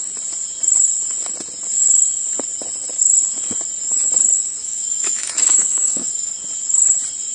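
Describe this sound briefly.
Night insect chorus: a steady high-pitched trill that swells and fades in a regular rhythm. A few light rustles and knocks of packets and cookware being handled.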